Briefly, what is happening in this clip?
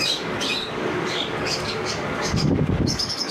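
A screwdriver driving screws that fasten a hard disk into the metal drive bay of a computer case: scattered short high squeaks and clicks.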